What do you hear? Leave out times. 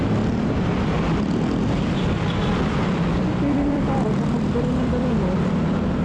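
Suzuki Raider R150 Fi motorcycle's single-cylinder four-stroke engine running under way, its pitch climbing and dropping several times as the revs rise and fall. A steady rush of wind and road noise runs underneath.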